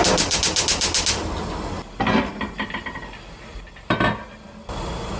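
Gas stove burner's spark igniter clicking rapidly, about eight clicks a second for a second and a half, until the burner lights. Two short metal clanks follow as a stainless steel pot lid is handled.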